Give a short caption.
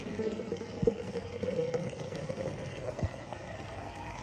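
Mint margarita being poured.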